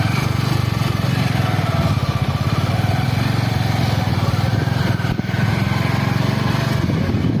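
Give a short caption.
Honda motorcycle engine running steadily at low road speed, heard close from the bike itself.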